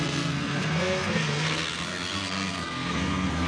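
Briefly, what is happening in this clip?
Several compact car engines running hard in a dirt-track race, their pitch rising and falling over and over as the cars accelerate and slow through the turns.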